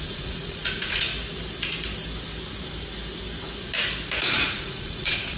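Torque wrench ratcheting a main bearing cap bolt on an A-series engine block in short runs of rapid ticks. About three and a half seconds in come two sharp metallic clicks, the second the loudest, as the wrench breaks at its set torque of 85 N·m. A steady low hum runs underneath.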